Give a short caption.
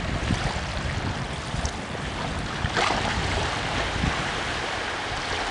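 Shallow sea water lapping steadily over a low, weed-covered rocky shore, with wind rumbling on the microphone.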